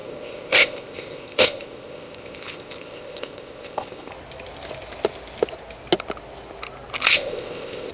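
Airsoft guns firing: three sharp, loud shots in the first two seconds, scattered fainter shots in the middle, and a loud double shot near the end.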